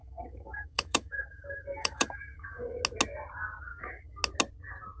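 Computer mouse clicks, each a quick press-and-release pair, repeated about five times, roughly one a second, over a faint low hum.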